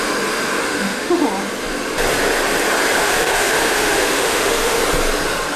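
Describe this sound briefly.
Handheld hair dryer blowing steadily while drying a small wet dog.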